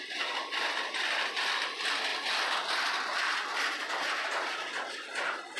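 Loaded bulkhead flatcars of a freight train rolling past on steel wheels: a steady rolling rumble and rattle that swells in the middle, with repeated wheel clicks more distinct near the end.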